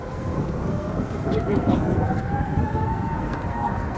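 Airbus A380's four Engine Alliance GP7200 turbofans spooling up on the takeoff roll: a whine rising steadily in pitch over a low rumble.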